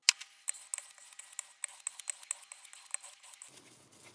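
Crumpled paper towel crinkling as hands wipe off: a run of faint, irregular crackles and clicks that stops about three and a half seconds in.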